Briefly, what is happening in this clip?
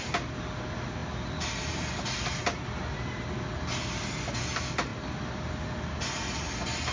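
Steen ST 828 drumstick deboning machine running.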